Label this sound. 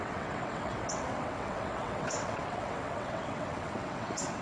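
animal call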